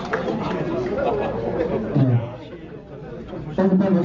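Indistinct chatter of several people talking in a hall. It dips quieter past the middle and gets louder again near the end.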